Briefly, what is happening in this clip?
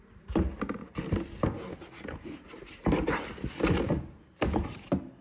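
Cardboard box being handled around a sandwich grill: flaps rustling and scraping, with irregular knocks and thumps as the appliance and its foam packing are moved about.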